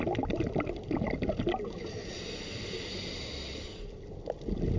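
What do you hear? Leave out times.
Scuba diver breathing through a regulator, heard underwater: three breaths, each a short hiss as the regulator delivers air.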